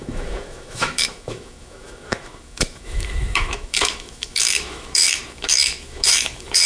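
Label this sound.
ratchet wrench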